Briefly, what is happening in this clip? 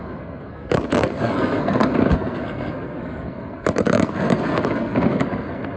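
Fireworks display.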